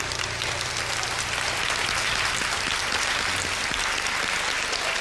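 Audience applauding, a dense steady clapping that grows slightly louder.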